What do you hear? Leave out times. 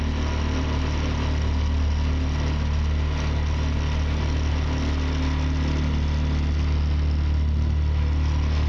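Small outboard motor running steadily at constant speed, pushing the boat along, with an even low hum.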